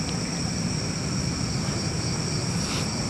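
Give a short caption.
Crickets and other night insects trilling in a steady, high-pitched chorus.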